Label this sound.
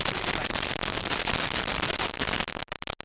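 static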